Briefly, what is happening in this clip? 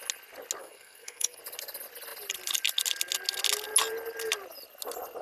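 Light clicks and small metallic taps of hand tools and an amplifier's driver circuit board being handled on a workbench during a transistor replacement.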